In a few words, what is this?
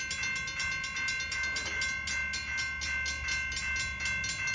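crossing bell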